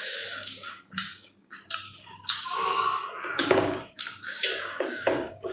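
Close-up eating sounds: chewing and wet mouth smacks in irregular bursts, with hand sounds as pieces of roti are torn and dipped into chicken kosha curry.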